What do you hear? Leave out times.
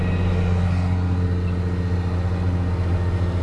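New Holland Genesis 8770 tractor's remanufactured six-cylinder diesel engine running steadily under heavy load while pulling a plough through heavy clay, heard from inside the cab.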